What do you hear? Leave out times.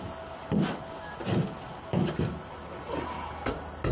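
Hammer driving nails into wood. A few scattered blows come first.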